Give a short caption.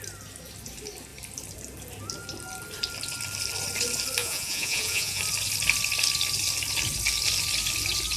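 Bombay duck fillets coated in semolina and flour frying in hot mustard oil in a pan.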